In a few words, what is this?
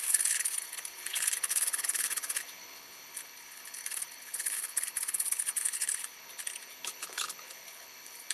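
lamp socket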